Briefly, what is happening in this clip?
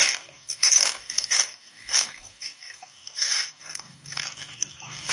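Hands swishing and rubbing chopped spinach in a basin of water to wash it: irregular sloshing and splashing.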